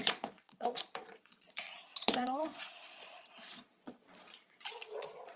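Several plastic Sharpie paint markers clicking and clattering against each other as they are shuffled by hand on a sketchbook page: a run of short, uneven clicks.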